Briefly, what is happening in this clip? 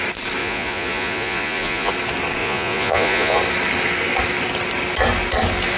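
Scallops sizzling steadily in a hot frying pan.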